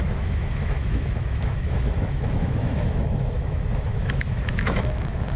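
Wind buffeting the microphone of a camera on a moving bicycle, a steady low rumble, with a few light clicks about four seconds in.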